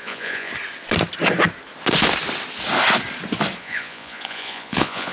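Handling noise from a phone pressed against cloth: rustling with a few sharp knocks, about half a second in, around one and a half seconds in and once more near the end.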